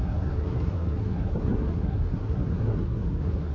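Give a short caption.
Small open-top river cruise boat under way: the low, steady drone of its engine mixed with wind buffeting the microphone and some water noise.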